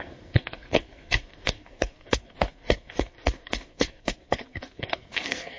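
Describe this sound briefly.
A knife being batoned down into a small frozen willow block.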